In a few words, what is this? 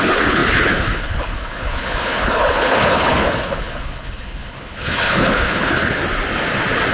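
sea waves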